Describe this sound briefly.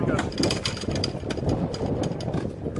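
Wind buffeting the microphone outdoors.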